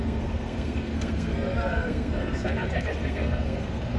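Steady low rumble of idling vehicle engines in street traffic, with a constant hum over it. Voices talk faintly in the background around the middle.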